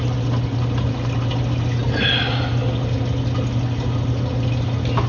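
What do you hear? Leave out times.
Steady rush of water circulating through a reef aquarium sump, over a low, even hum from its pumps.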